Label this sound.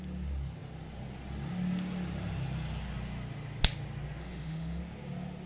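battery cover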